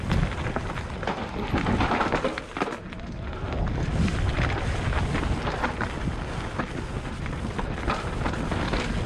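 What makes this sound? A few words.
wind noise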